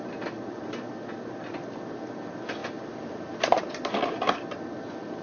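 Plastic lab ware handled on a bench: a few faint taps, then a short cluster of clicks and rattles about three and a half seconds in as a disposable pipette is taken from its box.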